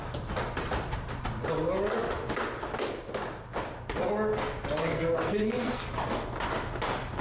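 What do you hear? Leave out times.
Cupped hands patting the body over and over in a qigong self-patting warm-up: a long run of quick, soft slaps, with voices talking quietly at times.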